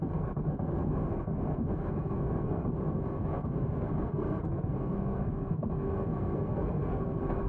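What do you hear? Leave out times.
Running sound heard inside a JR 211 series electric motor car (MoHa 210): rumble of wheels on rail under the hum of its MT61 traction motors and gearing. The hum holds a steady pitch, so the train is at a constant speed.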